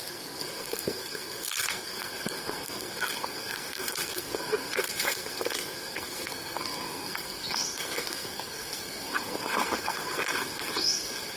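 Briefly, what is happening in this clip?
Steady high drone of insects.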